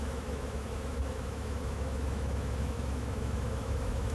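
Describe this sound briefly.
Steady hum of honeybees flying around an open hive while a frame covered in bees is lifted out and held up, over a low rumble.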